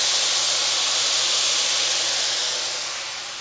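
Soy sauce sizzling in a hot frying pan of ground chicken and shredded cabbage, a steady hiss that fades away near the end.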